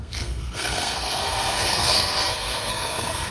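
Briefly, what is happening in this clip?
Razor blade of a utility knife slicing through the overhanging edge of Arches oil paper, drawn along the wood of a panel.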